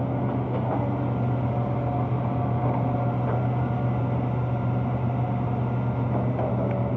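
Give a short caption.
Hitachi Zaxis 210 hydraulic excavator's diesel engine running steadily under load.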